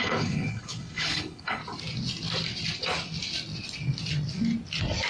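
Handling noise of a string-assisted hand-drill fire kit: rustling of jute twine and dry leaves with light taps of the wooden spindle and fireboard, and one sharp knock about a third of half a second in.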